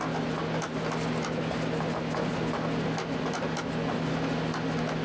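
Long screwdriver turning a 1.5-inch screw through a wooden router mount into a cross dowel, giving irregular small clicks and creaks. A steady low hum runs underneath.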